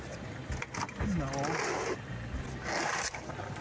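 A suitcase being pushed and slid into a car's boot: two scraping rubs about a second apart, over a steady low rumble.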